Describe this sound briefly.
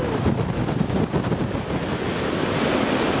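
Gale-force wind buffeting the microphone.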